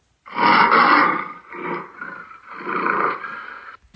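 A big cat roaring three times, the first roar the longest and loudest.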